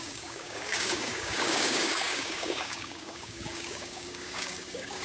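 Small sea waves washing in and out over a pebble beach, surging loudest about a second in and again near the end. A low steady hum runs underneath.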